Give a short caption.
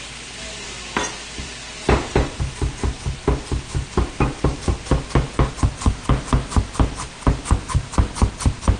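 Chef's knife chopping fresh ginger into thin slices on a plastic cutting board.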